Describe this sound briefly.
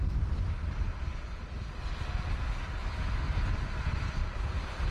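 Strong wind buffeting the microphone, with a tractor engine running underneath.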